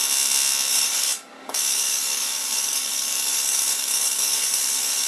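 TIG arc brazing with bronze filler: the arc hisses and buzzes steadily with a thin electrical whine. It breaks off about a second in and restrikes with a click a moment later.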